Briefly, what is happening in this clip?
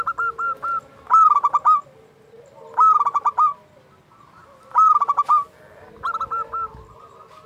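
Zebra dove (perkutut) singing over and over.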